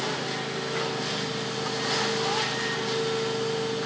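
Heavy demolition excavators' diesel engines running steadily, including a Cat hydraulic excavator, with a faint backup-alarm beep near the middle.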